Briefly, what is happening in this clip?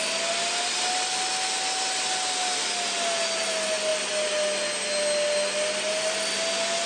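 Wagner FinishControl 5500 XVLP paint sprayer's turbine running and blowing air only, with the paint cup empty; it sounds like a vacuum cleaner.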